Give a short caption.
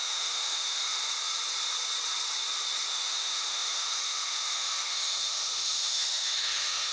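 Large vertical band sawmill cutting a log lengthwise.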